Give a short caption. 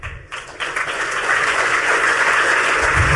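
Audience applauding: a few scattered claps.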